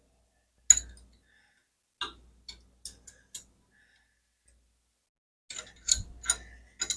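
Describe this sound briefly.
Two 9/16-inch steel wrenches clicking and clinking against the jam nuts on a shift-linkage rod as they are tightened against each other.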